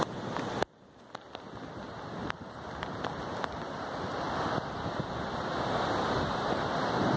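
Steady rushing noise of heavy rain and a torrent of muddy floodwater running down a street, with wind buffeting the microphone. The noise drops about a second in, then grows gradually louder.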